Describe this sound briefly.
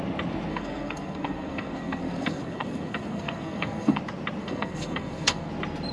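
Volvo FH 540 truck's 13-litre straight-six diesel running steadily under way, its pitch shifting slowly, with a few sharp clicks or knocks now and then.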